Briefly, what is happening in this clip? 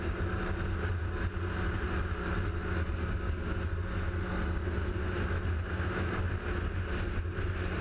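A vehicle running steadily on the move: a constant engine drone with a rush of noise over it, loud and unchanging throughout.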